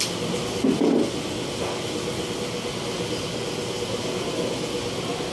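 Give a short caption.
Steady mechanical hum with a few fixed tones.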